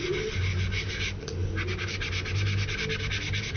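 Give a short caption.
Blending brush scrubbed over paper in rapid strokes, rubbing ink into the paper.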